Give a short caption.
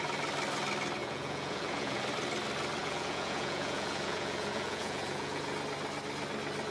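Engine running steadily.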